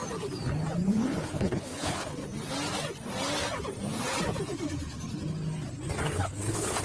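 Turbocharged Nissan Patrol engine revving hard again and again while the SUV spins in loose sand, its pitch climbing and dropping in repeated sweeps over a loud hiss of sprayed sand. A thin falling whistle sounds near the start.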